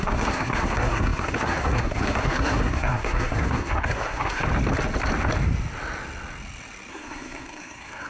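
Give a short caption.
Mountain bike riding a dirt trail: tyre and frame rattle over the ground, with wind on the microphone.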